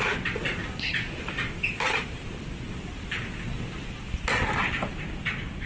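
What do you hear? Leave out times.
Metal cookware clinking and scraping.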